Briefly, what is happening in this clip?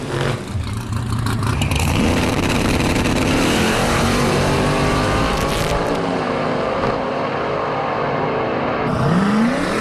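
Drag-racing muscle cars at the starting line, their engines idling, revving up and down and pulling hard off the line in rising runs. The sound changes abruptly several times from one car to the next.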